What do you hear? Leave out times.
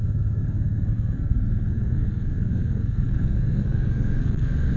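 Loud wind and road rumble on a moving vehicle's mounted camera microphone.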